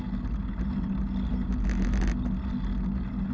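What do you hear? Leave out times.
Bicycle riding noise: a steady, loud rumbling hum with occasional sharp rattles and clicks.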